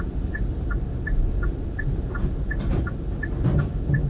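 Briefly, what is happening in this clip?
Automatic tunnel car wash heard from inside the car: a steady rumble of water spray and brushes working over the body, swelling into a few heavier thumps.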